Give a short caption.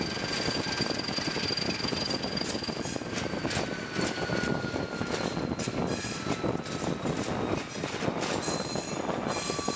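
Alco S2 diesel switcher locomotive working under power.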